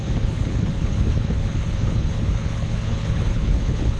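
Wind rumbling on the microphone of a moving pontoon boat, over the steady running of the boat's motor and the rush of its wake.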